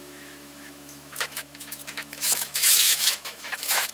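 Protective plastic film being peeled off the casing of a new electric die-cutting machine: rapid crackling and rustling that starts about one and a half seconds in and grows louder.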